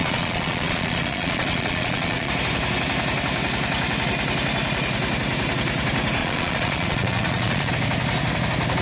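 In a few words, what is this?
bandsaw mill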